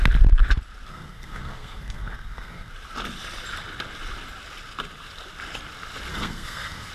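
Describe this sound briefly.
Water rushing and splashing along the hulls of a Hobie 16 catamaran under sail through chop, a steady noisy hiss with irregular swishes.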